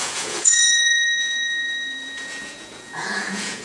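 A single bright chime struck once about half a second in, ringing out clearly and fading away over about two seconds. Faint rustling of movement follows near the end.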